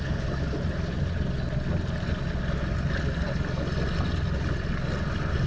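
Bass boat under way: the outboard motor runs with a steady low rumble, mixed with wind and water noise.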